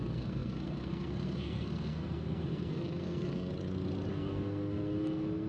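Road traffic on a wet road heard from a moving vehicle: engines running and tyres on wet asphalt. About halfway through, a steady engine drone comes up.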